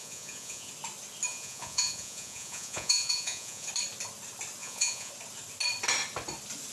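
Spoon beating eggs in a ceramic bowl, clinking repeatedly against the sides, with a louder cluster of clinks a little past five and a half seconds in.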